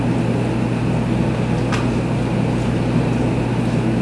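Room tone dominated by a steady low electrical-sounding hum, with a faint click about two seconds in.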